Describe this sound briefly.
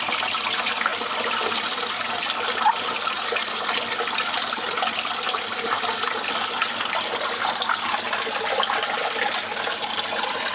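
Water running steadily over a DIY miller table, a continuous trickling wash as it carries black sand concentrate down the tray to separate out small pieces of gold.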